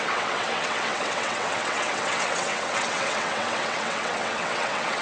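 Clear duck stock poured from a steel pan into a pot of chopped roast duck and ginger, a steady splashing and bubbling of liquid.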